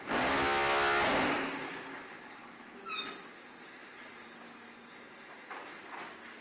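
ZCJK4-15 concrete brick machine running. A loud, harsh rattling burst lasts about a second, and a ringing metal clank comes about two and a half seconds in. Under these is a steady motor hum and a few lighter knocks near the end.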